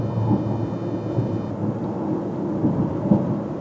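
Steady low rumble of road and tyre noise inside the cabin of a moving car.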